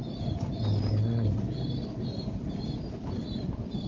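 Pigeon loft birds calling: short high chirps repeating two or three times a second, with one low pigeon coo about a second in.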